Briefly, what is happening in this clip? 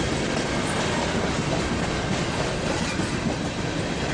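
Freight train of covered hopper cars rolling steadily through a crossing: a continuous rumble of steel wheels on rail, with many short clicks as the wheels pass over rail joints.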